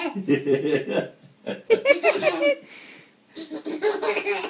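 Laughter in repeated bursts, with a short lull about three seconds in.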